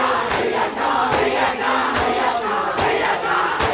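Crowd of mourners doing matam, slapping their bare chests with their hands in unison: five sharp strikes, a little under a second apart, over the shouting and chanting voices of the crowd.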